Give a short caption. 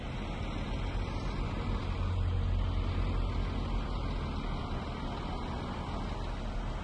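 Road traffic: car engines and tyre noise.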